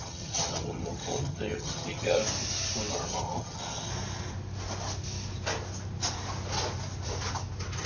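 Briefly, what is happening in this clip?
Scattered metal clicks and clanks of hand tools and parts on a 1989 Yamaha YZ80 dirt bike being taken apart.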